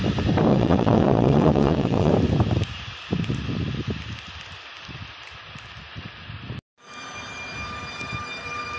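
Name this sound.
train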